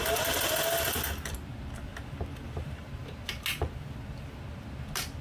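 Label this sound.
sewing machine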